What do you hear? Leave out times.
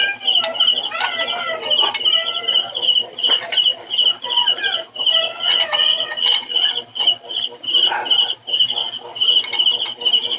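A cricket chirps in a steady, fast, even pulse. Scattered sharp clicks and light metal rattles come from hand tools working on a GY6 scooter's engine casing.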